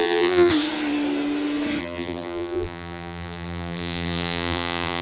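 Classic racing superbike passing close by at speed, its engine note dropping in pitch as it goes by and fading as it pulls away. A second bike's engine then grows steadily louder and passes near the end.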